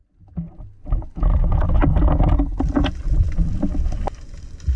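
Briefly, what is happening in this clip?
Underwater water noise: a steady low rumble with scattered clicks and knocks.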